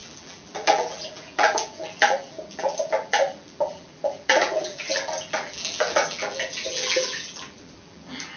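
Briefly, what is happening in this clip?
Metal pot and kitchen utensil clatter: repeated sharp knocks and scrapes as a jar of thick orange liquid is tipped out and scraped into a steel cooking pot.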